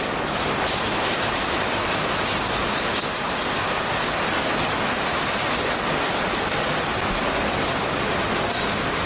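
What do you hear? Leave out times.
Heavy typhoon rain falling on roofs and the wet street: a steady, dense hiss with scattered sharper drop ticks.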